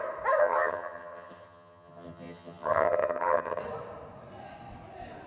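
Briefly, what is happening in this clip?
A dog barking with high, excited yips in three spells.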